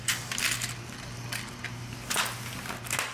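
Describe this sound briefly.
Irregular light clicks and rattles of small plastic items being handled while a clear acrylic nail tip is picked out.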